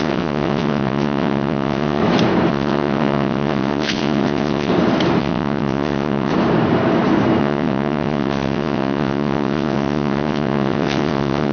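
A steady mechanical rumble, like a motor running, with scattered clicks and knocks; one sharp knock about three and a half seconds in.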